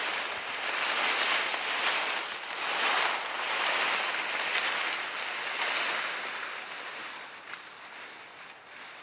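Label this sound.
rustling and knocks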